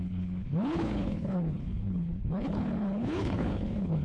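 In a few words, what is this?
car engine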